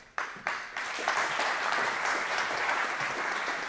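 Audience applauding: a few separate claps at first, building to full, steady applause about a second in.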